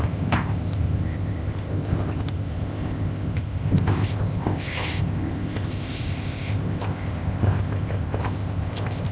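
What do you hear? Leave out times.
A steady low rumble with a few sharp knocks and clanks, typical of handling and footsteps while moving about on a steel machine.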